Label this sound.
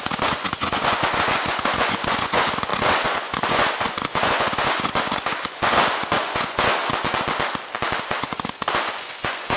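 firework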